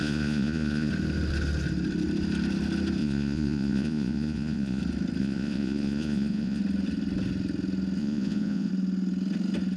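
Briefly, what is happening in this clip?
Homemade go-kart's engine running as the kart is driven, its speed rising and falling again and again as the throttle is worked.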